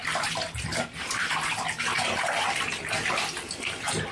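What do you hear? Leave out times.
Bathwater splashing irregularly as hands wash a cat in a bathtub.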